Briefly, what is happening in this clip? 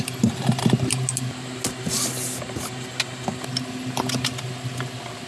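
Light handling of a woven plastic bag strap on a cutting mat: scattered small taps, clicks and brief rubbing sounds as it is smoothed and pressed along its length, over a steady low electrical hum.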